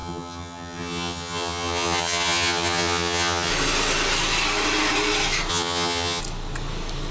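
Automatic car wash water spray hissing onto the car for about four seconds, heard from inside the closed cabin over the low steady hum of the idling engine.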